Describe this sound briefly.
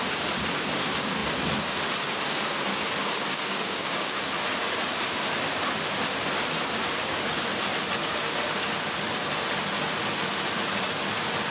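Hail and heavy rain drumming steadily on the roofs.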